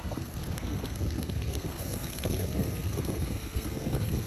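Wind buffeting the microphone: a loud, uneven rush, deepest in the low end, with no let-up.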